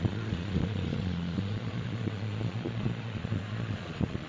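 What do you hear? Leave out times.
Steady low mechanical hum with a rumbling background noise; the hum's pitch shifts a few times.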